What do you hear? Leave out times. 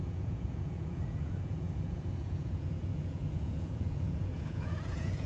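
A steady low rumble throughout.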